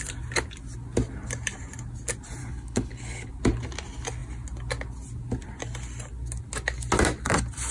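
Handheld tape runner laying adhesive along the edges of a cardstock panel: faint, scattered clicks and crackles with paper rustling, and a short louder cluster of clicks a little before the end.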